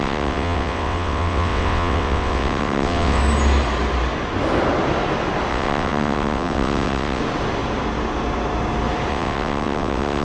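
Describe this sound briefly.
Vehicle engine running in a large echoing warehouse hall.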